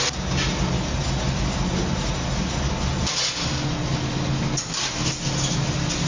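Workshop machinery running with a steady low hum that drops out briefly about three seconds in, with a few short sharp knocks.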